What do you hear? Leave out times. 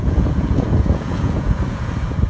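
Gusty wind buffeting the microphone, over the steady running of a John Deere tractor's engine as it pulls a scraper land leveler across the soil.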